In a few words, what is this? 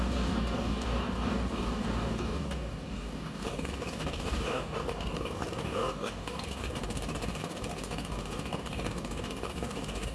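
boat engine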